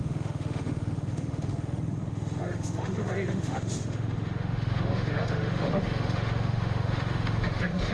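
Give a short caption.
Bajaj Pulsar 135's single-cylinder engine running steadily as the motorcycle rides over a dry dirt track, with road and wind noise on the rider's onboard microphone.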